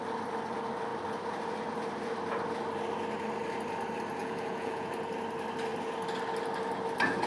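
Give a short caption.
Railway turntable turning with two small diesel shunting locomotives on it: a steady mechanical hum and rumble, with a few sharp clicks and knocks now and then.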